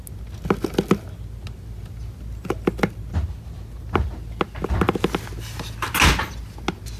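Scattered light clicks and knocks, a quick cluster about half a second in, and one louder knock about six seconds in.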